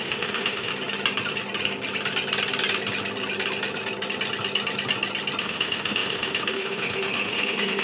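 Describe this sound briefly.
Small metal hand whisk beating instant coffee, sugar and water in a small ceramic bowl.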